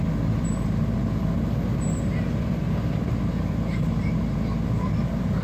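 Diesel engine of a JCB 4DX backhoe loader running steadily as the backhoe arm digs soil and lifts a full bucket.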